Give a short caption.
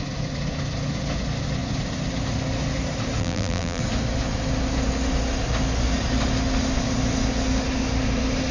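John Deere 2254 combine harvester's diesel engine and threshing machinery running steadily while cutting wheat.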